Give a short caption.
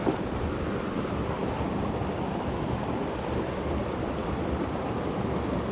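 Shallow creek water rushing steadily over a rocky riffle, a constant, even wash of moving water.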